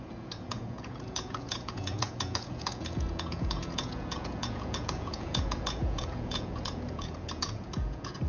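A wooden chopstick stirring liquid in a glass jar, tapping and clinking against the glass in a rapid, irregular stream of small clicks.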